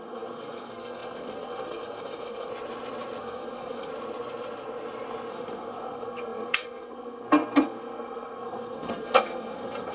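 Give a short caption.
Steady buzzing hum with several tones from a kitchen appliance, under a few light clicks.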